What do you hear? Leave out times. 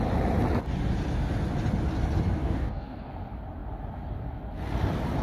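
Wind rumbling on the microphone over outdoor street ambience. The sound changes abruptly several times as the recording cuts between clips.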